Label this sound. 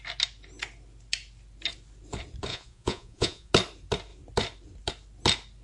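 cart axle stopper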